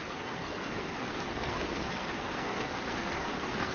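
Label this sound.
flowing water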